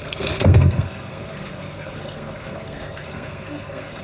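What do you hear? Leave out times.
Water trickling and bubbling over a steady low hum, typical of running aquarium filters and air pumps.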